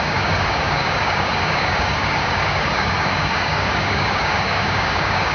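Steady cockpit noise of an ATR 72-600 on approach: the deep drone of its twin Pratt & Whitney PW127 turboprops and propellers, mixed with the hiss of airflow, with a faint high steady whine above it.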